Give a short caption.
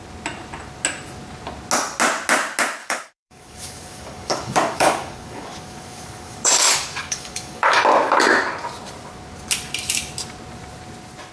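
Metal tools, sockets and bolts clinking and clicking against a Borg-Warner T56 transmission as it is taken apart by hand, in irregular clusters of sharp knocks with a few quick runs of clicks.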